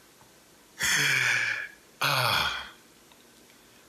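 A man lets out two breathy sighs about a second apart, the second one falling in pitch, with near silence around them.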